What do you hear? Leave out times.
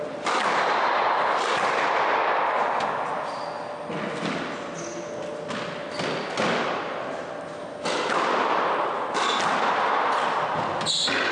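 Squash rally: the ball cracking off racquets and the walls again and again, each hit echoing around the court.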